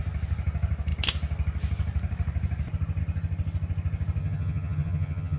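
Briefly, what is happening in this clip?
A small engine running steadily at idle, a fast, even low throb.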